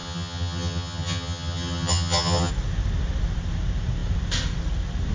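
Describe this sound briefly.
Steady low hum of a metal-fabrication workshop.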